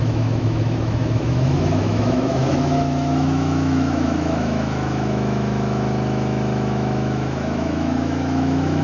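Junkyard 4.8-litre LS V8 with a mild BTR Truck Norris cam and a Holley Hi-Ram intake, idling on an engine dyno. Its idle speed rises a little about two to three seconds in, then dips briefly and recovers near the end.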